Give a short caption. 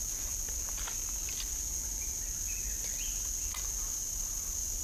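Steady high-pitched insect chorus, with a handful of sharp clicks and snaps over it.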